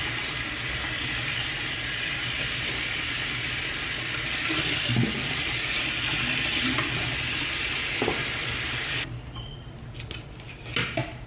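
Bathroom sink faucet running water onto a wig being worked by hand in the basin, a steady hiss. The water sound cuts off suddenly about three-quarters of the way through, leaving a few light knocks.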